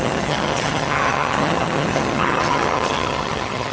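Workshop background noise: a steady, even machinery hum with a few faint knocks and two brief hissing swells, about a second in and again about two and a half seconds in.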